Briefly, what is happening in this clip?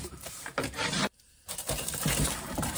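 Glass spice jars with metal screw lids and a wooden rack being handled on a countertop: repeated clinks and knocks over stretches of rustling, broken by short pauses.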